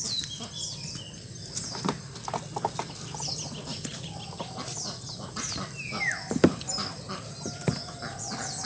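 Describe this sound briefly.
Birds chirping and fowl clucking, with a few louder calls and sharp knocks scattered through.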